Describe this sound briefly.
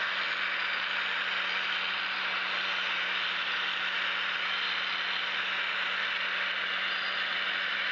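Drill Master 4-inch angle grinder running continuously, its abrasive disc grinding the steel edge of a Schrade hatchet to thin the bevel. A steady motor hum sits under the hissing grind.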